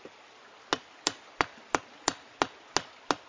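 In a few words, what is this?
hammer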